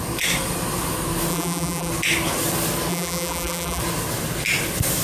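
Four short, sharp snips as plant stems or leaves are cut, irregularly spaced, with a low thump about five seconds in.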